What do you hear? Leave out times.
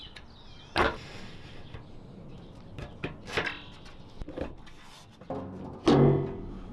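Installation work: a cordless power drill runs in a few short bursts, between scattered clicks and knocks of hand work on metal screen tracks.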